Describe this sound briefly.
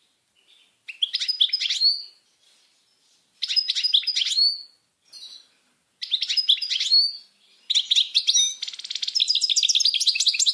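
European goldfinch singing.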